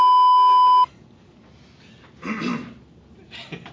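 A loud, steady test-tone beep of just under a second, the tone that goes with TV colour bars. About two and a half seconds in comes a short cough.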